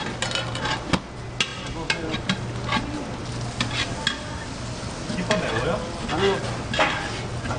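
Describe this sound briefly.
Cooked rice being scooped out of a rice cooker pot and spread by gloved hands over a sheet of laver on a bamboo mat: irregular scraping, rustling and light clicks. Under it runs a steady low hum and a sizzling hiss like meat frying on a griddle.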